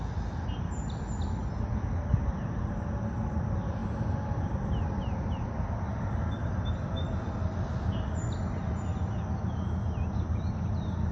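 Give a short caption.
Outdoor ambience while waiting at a railroad crossing.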